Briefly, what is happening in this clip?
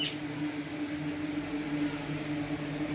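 A steady low hum runs throughout.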